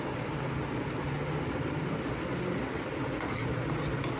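A few light clicks and taps as pancakes are handled on a ceramic plate, over a steady low hum.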